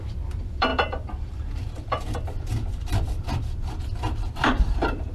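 Kitchen knife cutting down through the rind of a fresh pineapple, a run of short irregular scraping cuts, with one sharper knock about four and a half seconds in.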